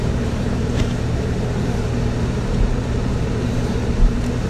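Steady low machine hum with hiss, room background from a running appliance such as an air conditioner or fan, with a soft low thump about four seconds in.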